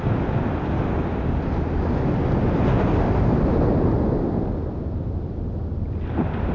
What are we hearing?
Soundscapes > Nature
WATRSurf-Gulf of Mexico Early Morning on the gulf, calm water, small waves, 6AM QCF Gulf Shores Alabama Sony M10
Early Morning on the Gulf of Mexico, breaking surf, calm waters, 6AM, summer